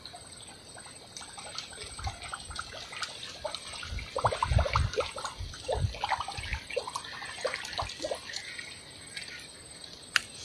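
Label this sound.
water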